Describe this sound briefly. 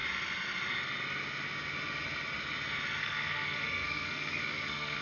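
Vintage snowmobile engine running steadily at road speed on pavement. Its note steps up and down slightly and sits under a constant rush of wind and road noise.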